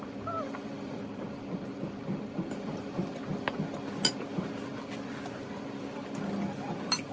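A few sharp clinks of a fork against a salad bowl, over a steady low hum.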